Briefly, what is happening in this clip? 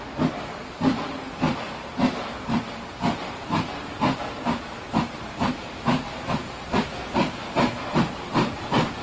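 Class 99.32 narrow-gauge 2-8-2 steam locomotive pulling away with a long train.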